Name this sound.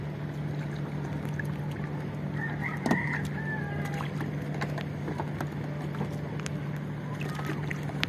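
rooster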